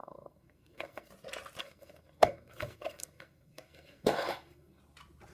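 A hard plastic food-storage container and its snap-on lid being opened and handled. There is one sharp plastic click about two seconds in, a few lighter knocks and taps, and a short crinkling rustle about three and a half seconds in.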